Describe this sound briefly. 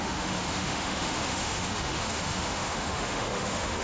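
Streetcar rolling steadily along rails, a continuous rumbling running noise.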